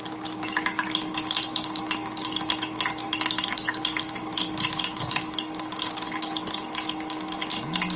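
Anti-gravity humidifier fountain: a thin stream of water falls into its basin in many small, irregular drips and splashes, over a faint steady hum.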